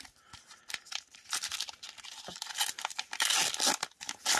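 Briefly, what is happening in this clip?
Foil wrapper of a Magic: The Gathering booster pack crinkling and tearing open.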